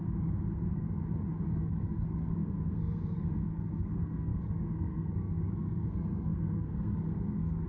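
Steady cabin hum of a Boeing 737 on the ground with its jet engines running at low power, heard from inside the cabin as an even drone with a low steady tone.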